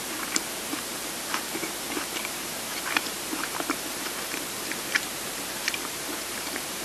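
A person chewing a pan-fried dumpling close to the microphone: faint, irregular little mouth clicks and smacks, several a second at times.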